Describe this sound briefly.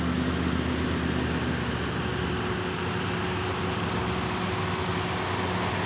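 Engine of a lifted 1971 Ford pickup mega truck idling steadily.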